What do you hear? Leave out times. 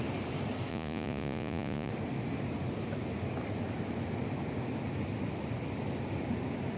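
A small waterfall cascading over rocks into a shallow stream, a steady, unbroken rush of falling water.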